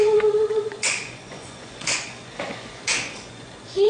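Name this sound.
singing voice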